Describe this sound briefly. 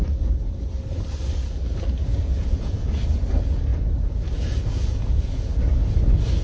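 Cabin rumble of a diesel Mahindra Thar driving on a rough dirt mountain track: a steady low drone of engine and tyres, with some wind noise.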